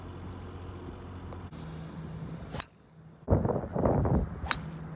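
Wind rumbling on the microphone for about a second, then a golf club striking a teed golf ball with a single sharp ping. A shorter click comes a little before the wind.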